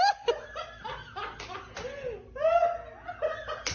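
A woman laughing in repeated short bursts of giggles and snickers, with a few sharp clicks.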